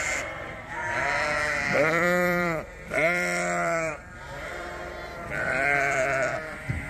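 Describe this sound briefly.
A flock of sheep bleating, many calls of different pitches overlapping one after another with hardly a pause.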